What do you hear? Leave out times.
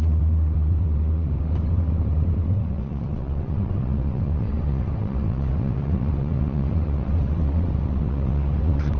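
Scania S650's V8 diesel engine running under load in the cab as the truck gathers speed. The low engine note holds steady, with short dips and shifts in level a few times that fit gear changes.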